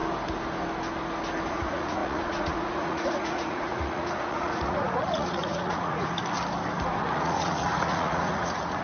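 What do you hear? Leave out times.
Steady road traffic on a busy multi-lane highway.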